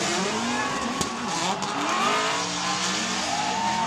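Drift car engines revving, their pitch rising and falling, over tyres squealing and sliding. A single sharp crack comes about a second in.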